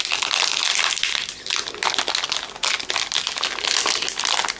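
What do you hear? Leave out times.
Foil wrapper of a Magic.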